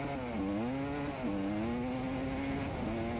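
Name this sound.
motorcycle engine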